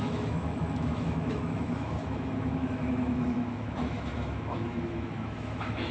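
Electric bus driving along a city street, heard from on board: a steady hum of the electric drive over road rumble, with a slight shift in the drive's tone midway.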